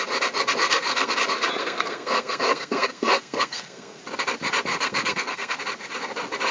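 Black felt-tip marker scribbling quickly back and forth on paper to fill in a small area solid black, with a brief pause about three and a half seconds in.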